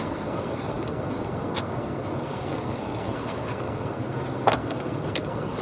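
Soft handling of cloth bags and bundles on a wool blanket over dry leaves, with a few faint clicks, the sharpest about four and a half seconds in.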